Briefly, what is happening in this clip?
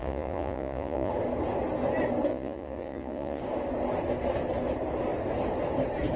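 Passenger train running along the track: a loud steady rumble with scattered clicks of wheels over the rails.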